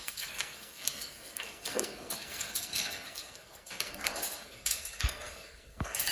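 Irregular scratching and tapping with a few sharp knocks: a raccoon's claws gripping and scraping on wooden branch perches and the metal wire top of a cage as it climbs.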